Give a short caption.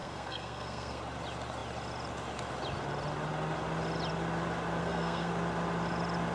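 A vehicle engine running close by.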